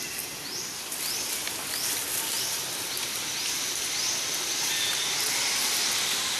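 Forest ambience: a high chirping call that rises in pitch each time, repeating roughly every half second, over a steady high insect hiss that grows a little louder toward the end.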